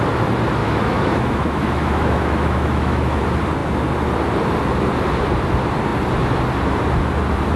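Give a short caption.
Diesel engines of a French Navy Flamant-class patrol vessel running steadily under way: a low, even drone over the broad rush of its bow wave and wake.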